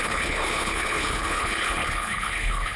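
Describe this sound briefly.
Racing go-kart engine heard from an onboard camera, its pitch rising and falling repeatedly as the kart accelerates and lifts through the corners, over a heavy low rumble of wind on the microphone.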